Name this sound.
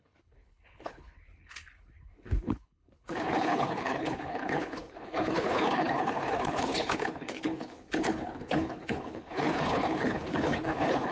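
slime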